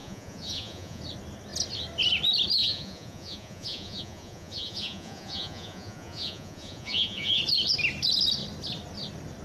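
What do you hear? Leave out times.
Small birds chirping in quick, short high calls.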